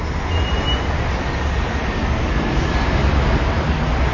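Steady low rumble with a hiss over it, fading in at the very start.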